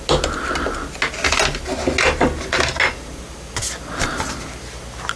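Scattered sharp clicks and taps with a few short scrapes, from a screwdriver prying at the rim of a round LED ceiling panel and its front cover being lifted out of the frame.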